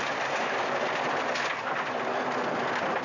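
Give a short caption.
Audi 80 quattro rally car driving fast on gravel, heard from inside the cabin: a steady, loud rush and rattle of loose stones thrown against the underbody and wheel arches, with the engine running under it.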